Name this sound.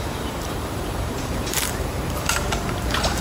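click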